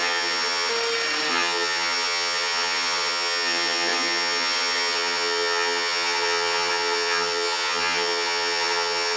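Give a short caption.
Ryobi cordless trim router running at speed with a steady whine, its bit cutting a shallow hinge mortise into the wooden edge of a door.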